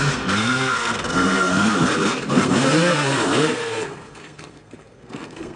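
Motocross bike engine revving up and down several times over loud noise, then dropping away about three and a half seconds in.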